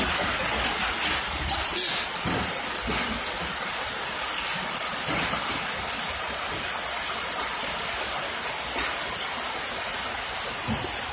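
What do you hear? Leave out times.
Two dogs play-wrestling on a wooden floor: scattered claw clicks, bumps and scuffling.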